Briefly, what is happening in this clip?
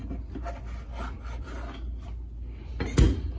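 Knife sawing through the crusty bark of a smoked brisket on a plastic cutting board, a run of faint scraping strokes.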